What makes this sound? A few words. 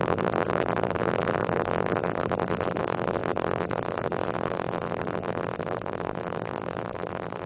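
background noise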